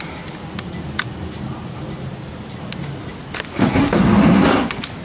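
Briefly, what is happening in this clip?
Light scattered ticks of raindrops striking a window pane.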